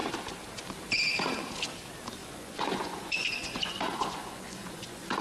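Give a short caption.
Tennis rally on a hard court.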